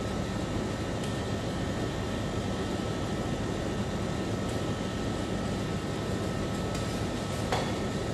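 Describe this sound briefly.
Steady hum of refrigeration fans and compressor, with a few short sharp taps of steel spatulas on the stainless-steel cold plate of a rolled-ice-cream machine.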